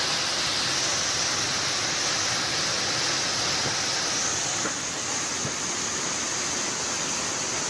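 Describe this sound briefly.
Floodwater rushing through a street in a fast torrent: a steady, loud rush of water.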